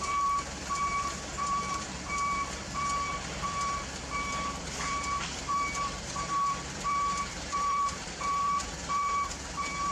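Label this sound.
reversing alarm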